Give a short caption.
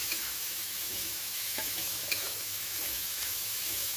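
Julienned carrots, green capsicum and onions sizzling steadily in hot oil in a wok while a metal spatula stirs them, with a few faint clicks of the spatula against the pan.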